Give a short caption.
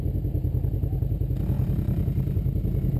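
Off-road vehicle engine idling loudly close to the microphone, with a few brief revs and a couple of sharp clicks.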